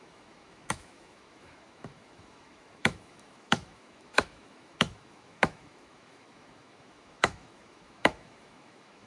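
Hatchet chopping into a thin wooden pole: about a dozen sharp strikes, two lone blows first, then a quick run of five about every half second, a short pause, and a run of six more.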